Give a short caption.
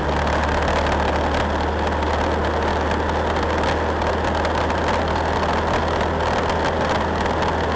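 Nissan 1400's engine heard from inside the car: running unevenly at low revs.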